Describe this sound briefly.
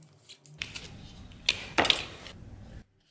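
Hand-tool work at a workbench: a couple of long spells of rasping cutting strokes.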